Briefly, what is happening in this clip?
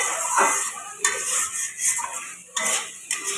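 Metal spatula scraping and knocking against a metal kadai as potato chunks in spiced tomato masala are stirred and fried, over the sizzle of hot oil. There are many short irregular strokes.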